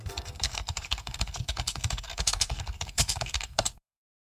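Computer keyboard typing: a fast, uneven run of key clicks as a web address is typed, cutting off suddenly about four seconds in.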